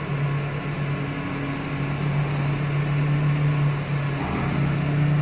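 Engine of the crane holding the bridge span, running steadily at a constant pitch, with a dull thump about four and a half seconds in.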